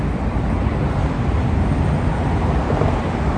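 Outdoor city ambience from a high balcony: a steady low rumble of distant traffic, with wind buffeting the microphone.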